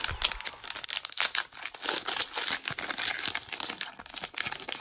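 Foil wrapper of a Pokémon TCG booster pack crinkling and tearing as it is handled and ripped open, a dense run of crackles.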